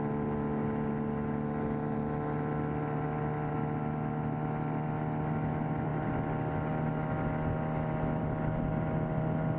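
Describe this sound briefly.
Outboard motor running under way on an aluminium motorboat, with water rushing along the hull.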